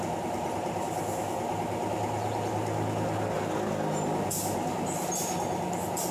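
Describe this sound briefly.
Handheld electric drill running against a motorcycle muffler's metal cover.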